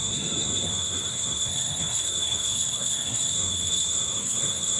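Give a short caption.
A steady, shrill chorus of insects at several high pitches, running without a break.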